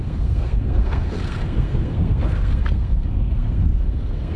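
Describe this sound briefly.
Strong wind buffeting the microphone over rough open water.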